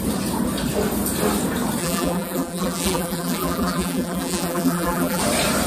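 Kitchen tap running steadily into the sink.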